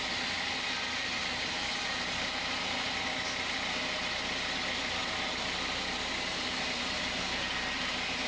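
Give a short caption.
Vertical band sawmill running, its blade ripping lengthwise through a large timber log being fed past it: a steady, even machine noise with a faint high whine.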